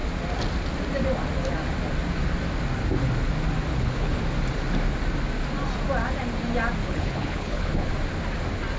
Beitou Park - In the rest of the tourists
26 October 2012, ~16:00